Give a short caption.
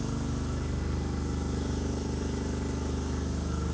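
Electric piston air compressor running steadily and loudly, pumping up its tank after starting.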